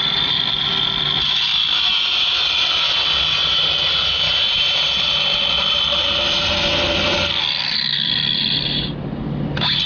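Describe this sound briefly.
DeWalt 20V cordless angle grinder with a thin cut-off disc running and cutting into steel, a steady high whine with grinding noise, broken by a brief stop late on before it cuts again. The disc is grooving out a crack in a wood stove's steel plate ahead of welding.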